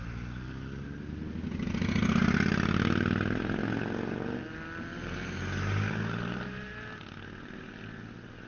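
Motorcycles riding past one after another. Their engine notes swell and fade as each goes by: the loudest about two seconds in, then a BMW GS adventure bike carrying two riders about five and a half seconds in.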